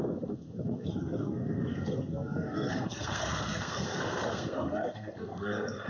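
Wind buffeting the microphone and water washing along the hull of a sailing boat under way, with a louder hissing rush of water about three seconds in that lasts a second and a half.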